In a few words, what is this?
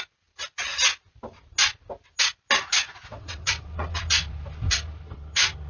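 filler spreader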